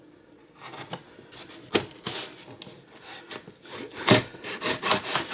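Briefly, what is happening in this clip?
Knife blade cutting through the seal of a sealed product box, scraping and rubbing against the packaging. It starts after a short quiet.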